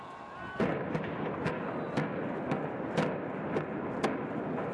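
A rapid series of sharp explosive bangs, about two a second, starting suddenly about half a second in over a dense, continuous blast noise: demolition charges firing in sequence to implode a high-rise building.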